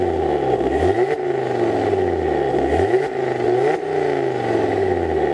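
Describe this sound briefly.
Audi RS3 8V's 2.5 TFSI turbocharged inline five-cylinder.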